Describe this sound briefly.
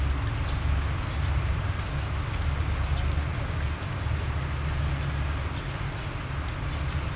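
Steady outdoor background noise: a constant, even hiss with faint scattered ticks, over a low rumble that swells and fades unevenly.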